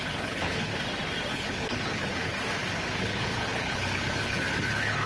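Engine of a slow-moving vehicle running, heard from inside its cabin over steady road noise. The engine's low hum grows louder about three seconds in.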